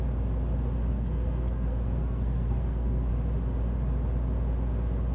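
Steady low background hum with an even hiss over it, and a few faint small ticks.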